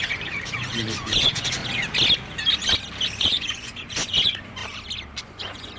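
A flock of budgerigars chattering, with many short chirps and squawks overlapping one another and a few sharp clicks.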